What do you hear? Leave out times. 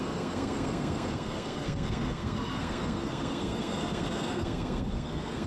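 Aircraft engines running steadily: a continuous rumbling noise with thin, high, steady whining tones over it.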